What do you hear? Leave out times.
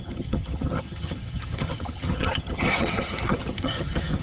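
Scattered knocks, taps and rustles as a bass is handled and pressed onto a plastic measuring board on the deck of a fishing kayak.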